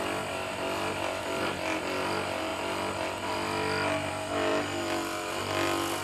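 Handheld percussion massage gun running steadily, its motor humming as the head pounds on the muscles of the upper back and shoulder blade.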